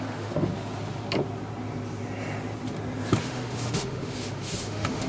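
Chevrolet Silverado 1500 pickup's engine idling steadily, heard from inside the closed cab, with a few faint clicks and taps from the cab.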